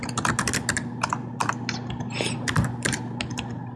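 Typing on a computer keyboard: quick, irregular keystrokes in short runs as code is entered.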